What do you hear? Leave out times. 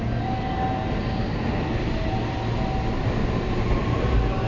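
Seibu 6000-series electric commuter train creeping to a stop at a station platform. It gives a steady low hum with faint high whining tones that come and go.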